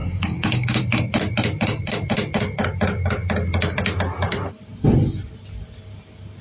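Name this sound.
spoon on glass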